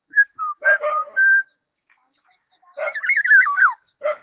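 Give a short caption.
Black-naped oriole (kepodang) calling.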